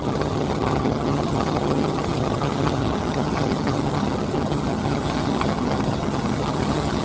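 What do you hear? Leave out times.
Steady low drone of a boat's engine across the harbour water.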